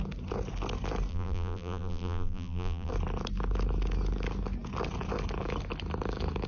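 Domestic cat purring steadily while dozing: a continuous low rumble.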